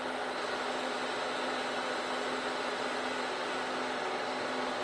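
Milling machine running steadily, not yet cutting: an even hiss with a low hum under it.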